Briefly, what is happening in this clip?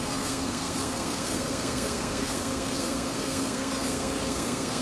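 Horizontal boring mill's integrated facing head turning and cutting a steel workpiece, a steady hiss of cutting and coolant with a regular pulsing and machine whine.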